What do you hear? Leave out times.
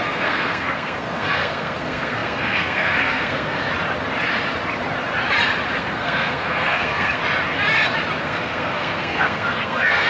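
A group of military macaws calling.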